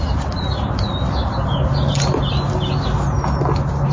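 Small birds chirping in the background. A single sharp click comes a little past halfway, and a low steady hum starts about two seconds in.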